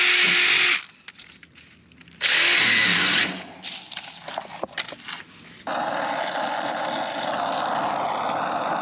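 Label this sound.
drill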